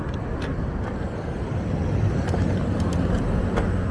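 Steady low rumble of wind and road noise from riding an electric scooter across a city street, with a few faint light clicks.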